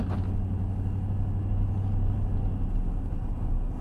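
Car driving, heard from inside the cabin: steady engine and road rumble with a low hum that fades about three seconds in.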